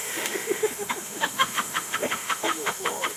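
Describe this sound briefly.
Water hissing from a garden hose, over a fast, regular chirping tick.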